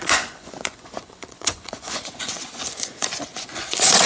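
Clear plastic blister pack crackling with scattered sharp clicks as it is pried away from its cardboard backing card, then a louder ripping tear about four seconds in.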